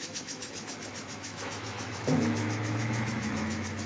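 Crickets chirping in a steady rapid pulse, about ten chirps a second. A low, steady held tone joins them a little over two seconds in.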